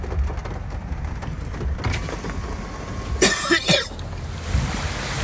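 Steady low rumble of a car heard from inside its cabin. A short vocal sound like a cough comes about three and a half seconds in.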